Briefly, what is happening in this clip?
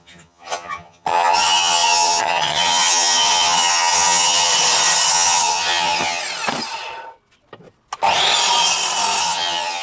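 A Bosch sliding mitre saw makes four cuts through wooden boards, each starting loud and dying away as the blade spins down.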